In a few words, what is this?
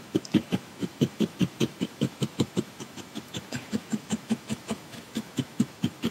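felting needle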